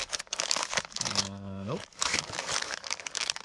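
Plastic soft-plastic lure packets crinkling and rustling as they are handled and pulled from a mesh tackle bag, in irregular bursts. About a second in, a short low hum that rises in pitch at its end.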